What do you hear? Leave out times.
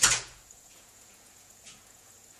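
Battery acid draining from an inverted six-bottle acid pack into a new motorcycle lead-acid battery, with air bubbling up into the bottles in a few separate gurgles.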